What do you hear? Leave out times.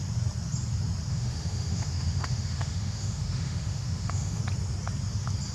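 Insects chirring steadily at a high pitch over a low, steady rumble.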